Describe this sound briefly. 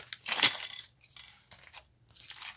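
Small tablet circuit boards, flex ribbon cables and plastic parts clicking, clattering and rustling as they are handled and dropped onto a pile on a tile floor. The sounds come in irregular bursts.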